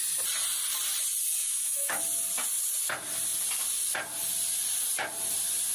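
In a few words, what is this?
torch and hammer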